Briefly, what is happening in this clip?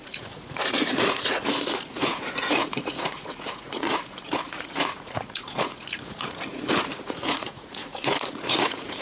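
A person chewing and crunching food close to the microphone.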